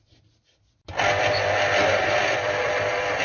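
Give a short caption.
Electric citrus juicer running as an orange is squeezed.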